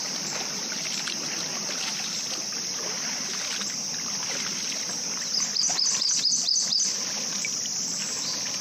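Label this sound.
bird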